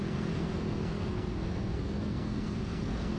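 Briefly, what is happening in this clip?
Quarter midget race car's single-cylinder Briggs & Stratton Animal engine running at racing speed, heard onboard, its pitch dipping and rising again now and then as the car goes around the oval.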